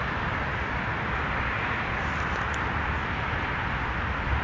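Strong gusty wind buffeting the microphone, a fluttering low rumble over a steady rushing hiss.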